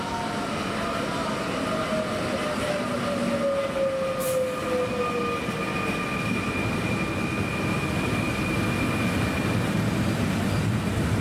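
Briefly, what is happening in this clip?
Fertagus Series 3500 double-deck electric train arriving and braking along a station platform.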